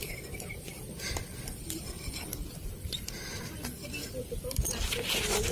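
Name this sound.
handling noise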